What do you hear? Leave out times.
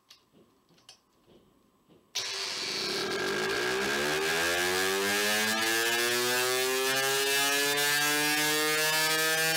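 DS977 electric motor siren starting up after a few faint clicks.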